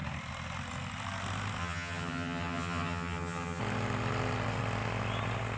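Dabang tractor's diesel engine running steadily under load as it pulls a bed-forming implement through tilled soil, growing slowly louder as it comes closer.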